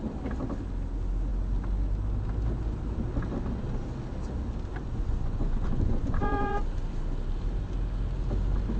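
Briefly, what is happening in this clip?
Car driving on a wet road in the rain, heard from inside the cabin: a steady low rumble of engine and tyres.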